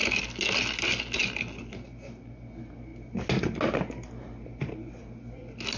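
Small spoon stirring in a toy cooking pot, making a quick run of light clicks and scrapes for about two seconds. Scattered sharp clicks and knocks against the pot follow later.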